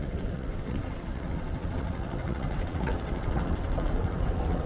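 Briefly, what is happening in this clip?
Underground metro station ambience.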